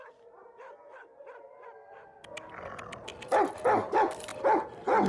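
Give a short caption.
Dogs howling faintly, their long gliding calls overlapping.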